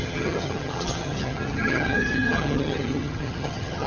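A toddler's brief high-pitched vocal sound about two seconds in, over low background voices and a steady low hum.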